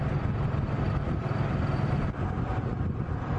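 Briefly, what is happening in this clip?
Golf cart driving along a paved road: a steady, loud rumble of running gear and road noise.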